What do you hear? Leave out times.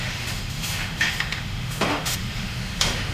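Restaurant kitchen at work: a steel sauté pan and metal utensils clattering on a gas range, with scattered sharp clinks over a steady low rumble.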